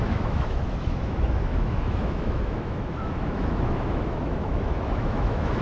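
Shallow beach surf washing and churning steadily, with wind buffeting the microphone as a low rumble.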